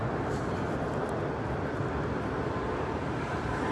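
Steady low background rumble of distant road traffic, an outdoor city hum.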